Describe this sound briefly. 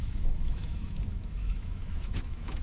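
Wind buffeting an open-air microphone as a steady low rumble, with a few scattered clicks and knocks.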